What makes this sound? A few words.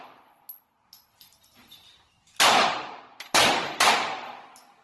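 pistol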